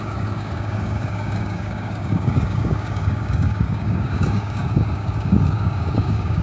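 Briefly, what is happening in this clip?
Diesel tractor engine running steadily under load while driving a mounted reaper cutting standing wheat, a continuous low hum with mechanical noise over it.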